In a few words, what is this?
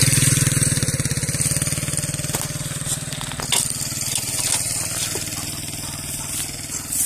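motorcycle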